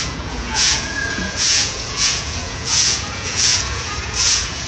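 A bundle broom of thin stiff bristles sweeping a rough concrete floor in short, brisk strokes: a swish a little under once a second, six or seven in all.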